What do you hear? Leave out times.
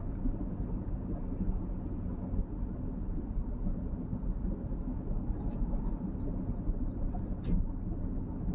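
Steady engine and road rumble of a vehicle driving through town traffic, mostly deep in pitch.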